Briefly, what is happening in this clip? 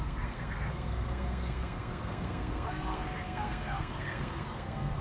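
Indistinct voices talking over a steady low rumble.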